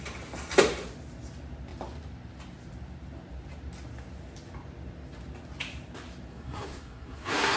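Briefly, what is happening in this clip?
Kitchen handling sounds.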